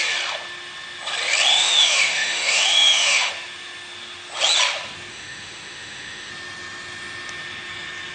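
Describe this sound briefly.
Electric motor and drivetrain of an RC off-road buggy, its wheels spinning freely off the ground.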